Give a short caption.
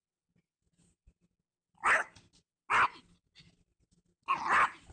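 Small Yorkshire terrier barking in play: sharp, high-pitched barks, mostly in pairs or short runs.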